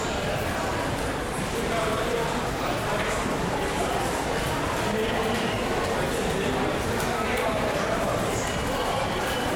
Soundscapes > Urban
AMBPubl Mall GILLE DARMSTADT Rode BFormat 8.31 4-48-24
Ambisonics Field Recording converted to B-Format. Information about Microphone and Recording Location in the title.
3D, ambisonics, ambience, spatial